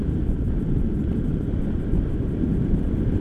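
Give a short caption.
Wind rushing over an action camera's microphone in flight under a tandem paraglider: a steady, dense low rush.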